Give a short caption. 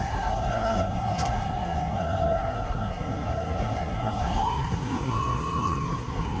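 Electric motor and propeller of an Apprentice S 15e RC trainer plane in flight: a steady whine that rises and falls with the throttle.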